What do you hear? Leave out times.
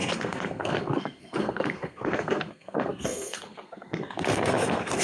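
Quick footsteps on a concrete path with grass swishing and brushing alongside.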